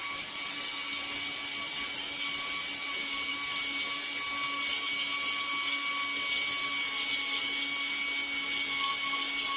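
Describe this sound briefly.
Pneumatic angle grinder running free on compressed air.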